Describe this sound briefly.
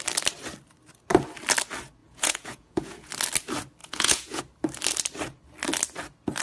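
White slime mixed with small coloured beads, squeezed, kneaded and poked by hand, giving a rapid, irregular string of sharp crackles and pops.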